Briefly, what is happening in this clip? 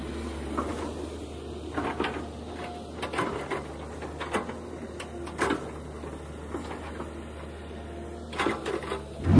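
Kobelco SK210LC hydraulic excavator working: the diesel engine runs steadily under a hydraulic whine that wavers in pitch as the boom and bucket move.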